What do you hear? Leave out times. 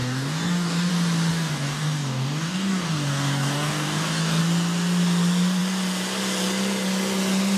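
Diesel pulling tractor at full throttle dragging a weight-transfer sled, its engine note dipping and recovering several times under the load.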